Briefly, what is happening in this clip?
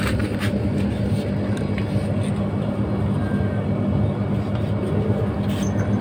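A steady low mechanical hum, with faint scattered clicks of a kitten crunching dry cat food.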